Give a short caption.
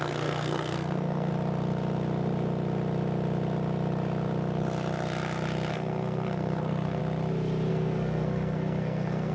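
2017 Harley-Davidson Road Glide Special's Milwaukee-Eight 107 V-twin running steadily at highway cruising speed. A rush of wind and road noise swells up several times over the engine note.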